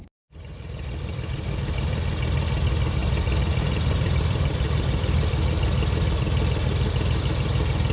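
An engine running steadily, a low, even drone, which resumes after a brief cut to silence just after the start.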